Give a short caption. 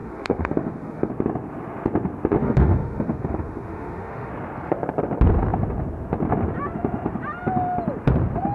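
Fireworks display.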